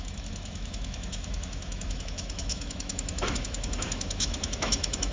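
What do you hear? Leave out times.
Diesel freight locomotive approaching slowly, its engine rumble growing steadily louder as it nears.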